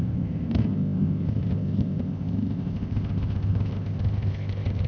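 Motorcycle engines running as bikes ride past, with a brief rise in revs about two seconds in. A short sharp crack is heard about a second in.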